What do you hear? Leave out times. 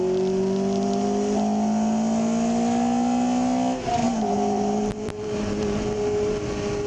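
Lotus Elise engine heard from inside the cabin, pulling under throttle with its pitch climbing slowly.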